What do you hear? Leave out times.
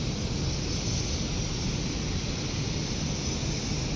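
Steady outdoor harbour ambience: a low rumble with a hiss over it and wind on the microphone.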